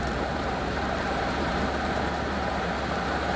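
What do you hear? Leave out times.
Hyundai Terracan 4x4 driving, a steady engine and road rumble with no break.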